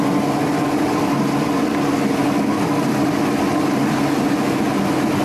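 V6 outboard motor on a 20-foot ski boat running steadily at speed, with the rush of wind and water from the moving boat.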